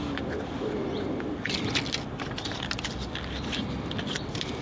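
Close handling sounds of hands working a carp rig: scattered small clicks and crinkles over a faint steady background as putty is added to the hook link.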